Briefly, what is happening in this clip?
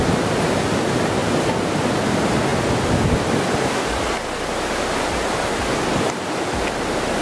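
Waterfall pouring onto rocks: a loud, steady rush of falling water.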